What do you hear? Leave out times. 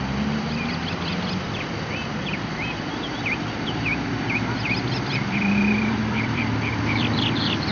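Small songbirds chirping and singing, faint, in short scattered phrases throughout.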